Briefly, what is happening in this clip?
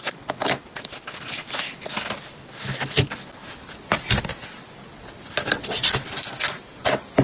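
Leather being pressed and handled.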